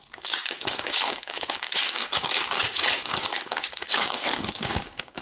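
Foil wrapper of a Pokémon trading card booster pack crinkling and tearing as it is opened, in a run of irregular rustles that stop about four and a half seconds in.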